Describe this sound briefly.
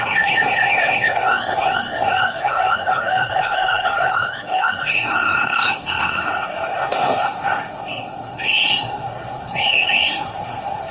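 Malinois Waterslager canaries singing in their show cages: a held note.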